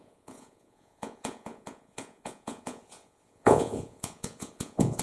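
Wooden-rimmed flour sieve being shaken over a large aluminium pot, its rim knocking in a run of short taps, about three a second, that quicken to about five a second after a louder scraping sound about three seconds in.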